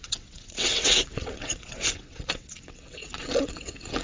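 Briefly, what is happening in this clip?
Close-miked eating: crunchy bites and wet chewing of food.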